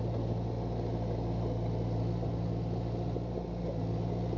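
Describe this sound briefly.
Crawler dozer's diesel engine running steadily while working, heard from the operator's seat, with a steady whine above its low drone.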